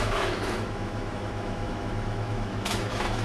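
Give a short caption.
A steady low hum.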